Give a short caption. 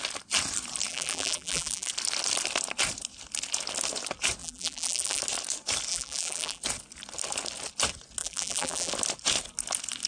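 Clear slime packed with small colourful beads being squeezed and pressed by hand, giving a dense, continuous crackling and popping.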